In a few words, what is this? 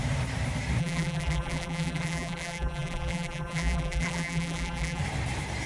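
truck engine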